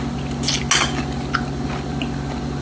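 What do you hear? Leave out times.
A person chewing a mouthful of soup and dried fish, with a few sharp clicks and crunches.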